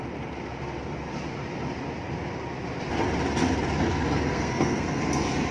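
CC 201 diesel-electric locomotive (GE U18C) running light past during a shunting move. Its engine and wheel noise gets louder about two and a half seconds in as it draws near, with a few sharp clacks of wheels on the track.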